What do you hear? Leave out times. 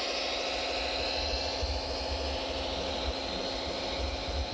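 Radio-controlled Bell B40D articulated dump truck model driving over sand.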